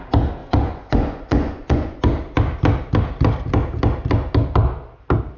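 Rapid hammer blows, about three a second, striking a wooden 2x4 to drive it into a gap above a beam. There is a short pause near the end, broken by a single blow.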